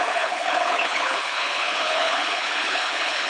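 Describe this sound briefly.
Car travelling on an expressway, heard from inside the cabin: a steady rush of road and engine noise.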